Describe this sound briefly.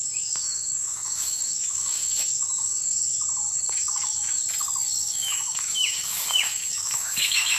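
Steady high-pitched insect drone with birds calling over it.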